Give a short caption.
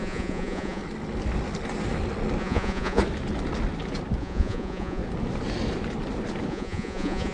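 Mountain bike riding a forest trail: a steady rush of tyre and wind noise with scattered clicks and rattles from the bike over rough ground.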